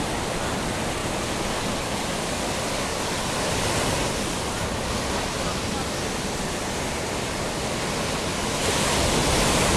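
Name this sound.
ocean waves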